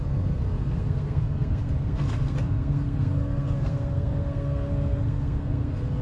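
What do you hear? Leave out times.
Excavator's diesel engine running steadily under load.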